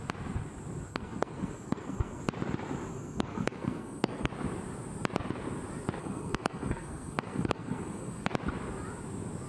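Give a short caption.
Aerial fireworks shells bursting one after another.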